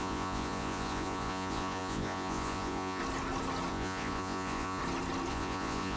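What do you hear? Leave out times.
Propane refrigerant flowing out of a GE monitor-top refrigerator's high-side float chamber through a gauge-manifold hose back into the tank, a steady rushing flow over a steady hum from the running unit.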